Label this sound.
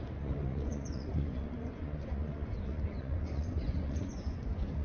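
bird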